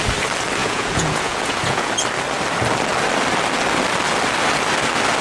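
Steady rain shower falling, an even hiss with a few faint drop ticks.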